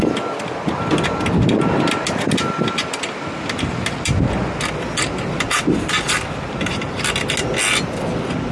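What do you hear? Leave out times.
A metal chimney mounting bracket and small screws handled against a stainless-steel chimney pipe: scattered clicks, clinks and knocks.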